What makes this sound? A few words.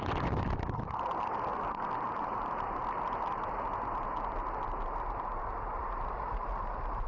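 creek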